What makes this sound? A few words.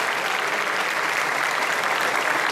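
applause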